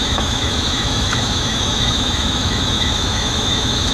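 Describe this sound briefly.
Night insects chirping in high, continuous, pulsing trills, over a faint steady low rumble.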